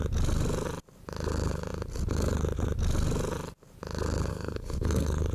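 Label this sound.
cat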